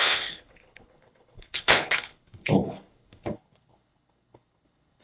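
A can of Tsingtao non-alcoholic beer cracked open with a sharp hiss right at the start. Beer then glugs from the can into a glass mug in a few irregular spurts. A short rush of noise comes just before the end.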